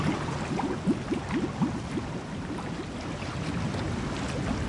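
Underwater water sound: a dense, continuous bubbling and gurgling, many short rising blips over a low rumble.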